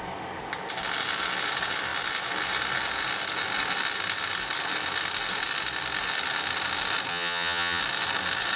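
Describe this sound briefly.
MIG/MAG welding arc on mixed shielding gas at 8 litres per minute.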